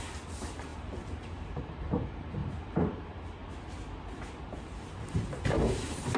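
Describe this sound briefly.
A long cardboard flat-pack box being tipped up and shifted on a wooden floor.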